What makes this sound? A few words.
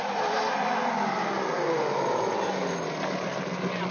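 ATV engine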